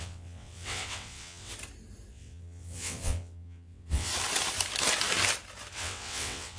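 Crumpled kraft packing paper rustling and a cardboard shipping box being handled, with two dull thumps about a second apart midway, followed by a louder stretch of rustling.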